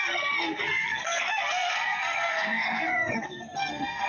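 Several gamecock roosters crowing over one another, their calls overlapping continuously against a busy background din.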